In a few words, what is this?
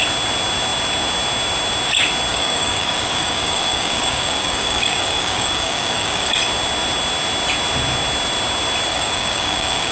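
budgerigar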